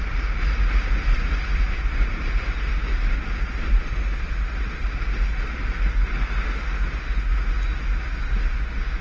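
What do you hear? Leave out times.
Riding a motorcycle at steady town speed: a continuous deep wind rumble on the bike-mounted camera, with engine and road noise mixed in, holding steady throughout.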